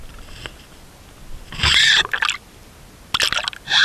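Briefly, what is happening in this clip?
Underwater fishing camera on a bottom rig, its housing knocking and scraping.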